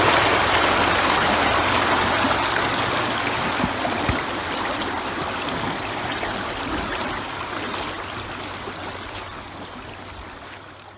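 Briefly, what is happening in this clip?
Verde River running over rocks and shallow riffles, a steady rush of moving water.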